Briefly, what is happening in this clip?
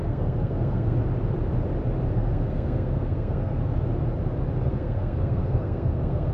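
Low, steady rumble of a large container ship's engine and propeller as the ship passes close by.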